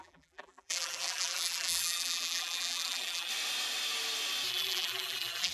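A power tool cutting into metal. It starts abruptly about a second in and then runs loudly and steadily.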